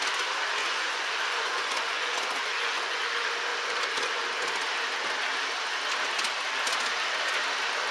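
Miniature ride-on railway train running along its track, heard from aboard a passenger car: a steady running noise of wheels and cars, with light irregular clicks.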